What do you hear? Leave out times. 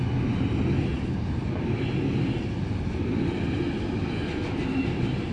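Container freight train rolling past.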